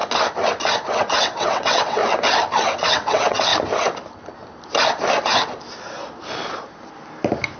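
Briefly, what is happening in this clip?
An HNT Gordon side rebate plane, the left-handed one of the pair, takes quick short scraping strokes along the side of a rebate to widen it for a fit that is still a little too tight.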